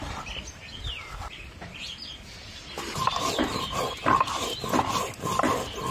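Birds chirping, then from about two and a half seconds in, rhythmic scraping strokes of a stone grinding block rubbed back and forth over spice seeds on a flat stone slab (shil-nora). The sound cuts off suddenly near the end.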